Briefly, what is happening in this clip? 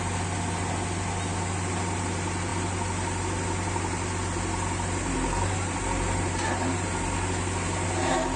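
JCB 3DX backhoe loader's diesel engine running steadily while the backhoe arm digs sand, with a few faint knocks.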